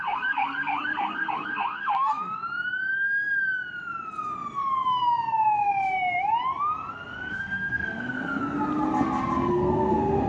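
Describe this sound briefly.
Fire truck sirens.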